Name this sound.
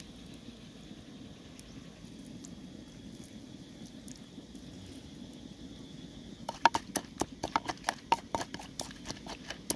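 mortar and pestle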